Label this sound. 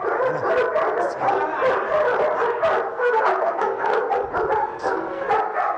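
dog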